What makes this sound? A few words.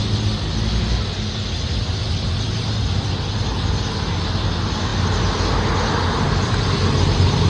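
road traffic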